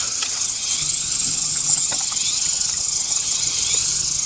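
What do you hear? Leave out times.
Steady, high buzzing chorus of forest insects.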